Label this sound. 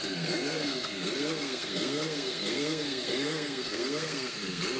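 motorcycle exhaust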